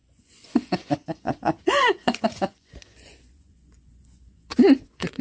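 A pet animal giving two runs of short, quick pitched cries, about two seconds apart, the first run with one longer rising-and-falling cry in the middle.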